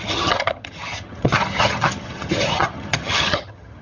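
Stiff cardstock box being folded and handled by hand: paper rubbing and sliding, with several sharp taps as the card is flipped and pressed down on the mat.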